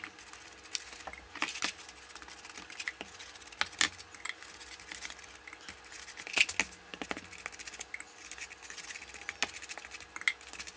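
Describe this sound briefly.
Paintbrush scrubbing and dabbing varathane over a rough, hardened sawdust-and-wood-glue hat block: soft scratching with irregular sharp ticks and crackles throughout.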